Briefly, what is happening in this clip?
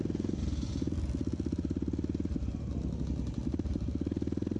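Honda XR650 single-cylinder four-stroke dirt bike engine running under way. Its note rises and falls with the throttle as the bike pulls off and rides along.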